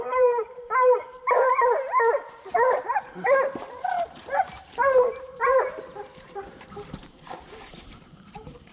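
Coonhound barking at the tree in short, steady barks, about two a second, loud for about six seconds and then fainter and more scattered: the hound is treeing a raccoon.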